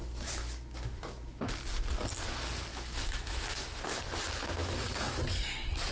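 Bubble wrap and packing material rustling and crinkling, with irregular scrapes and light knocks of cardboard, as a wrapped potted plant is handled and lifted out of its shipping box.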